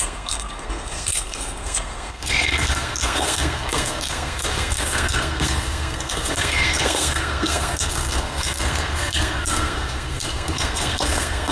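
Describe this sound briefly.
Fingers mixing rice with egg curry gravy on a steel plate: soft wet mixing sounds with many small clicks.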